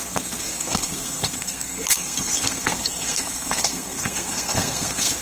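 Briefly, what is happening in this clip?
Handling noise from a handheld camera.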